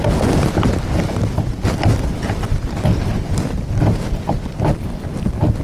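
Scattered light clicks and knocks from the parts of an RV keypad door lock being handled and fitted against the door. The sharpest knock comes right at the start and another about two seconds in; the rest are small, irregular taps.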